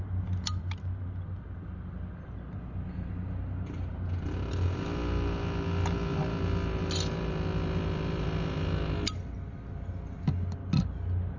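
A caulking gun clicking now and then as thick roofing sealant is squeezed out of its tube onto a metal roof flashing, over a low steady hum. In the middle a steady droning tone runs for about five seconds and cuts off with a click.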